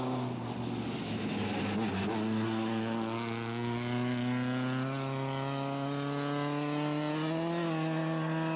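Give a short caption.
Two rally cars on a gravel stage, one after the other, each engine accelerating hard, its pitch climbing and dipping at the gear changes.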